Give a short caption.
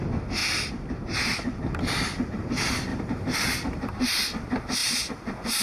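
LMS Coronation Class 4-6-2 steam locomotive 46233 'Duchess of Sutherland' working hard toward the listener.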